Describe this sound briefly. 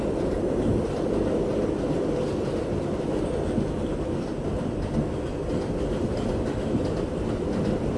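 R68 subway car running at speed, heard from inside the car: a steady rumble of wheels on rail with clickety-clack over the rail joints.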